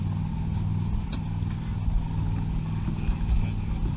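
A steady low engine hum, with a few dull low thumps about two seconds in and again near three and a half seconds.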